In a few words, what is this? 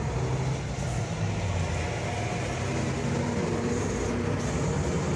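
truck engine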